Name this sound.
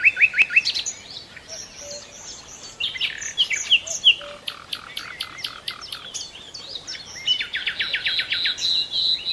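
bird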